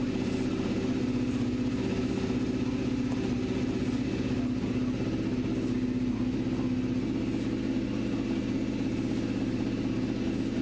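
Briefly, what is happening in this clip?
A 2003 Suzuki GSX-R600's inline-four engine idles steadily through a newly fitted Micron aftermarket muffler. It is loud, with a constant pitch and level throughout.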